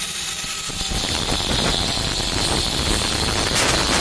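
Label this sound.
ratchet wrench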